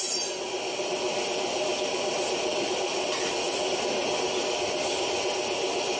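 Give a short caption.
A steady mechanical hum from running machinery, with a few light metallic clinks.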